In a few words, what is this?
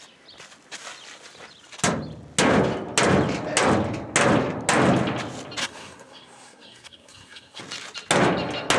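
sheet metal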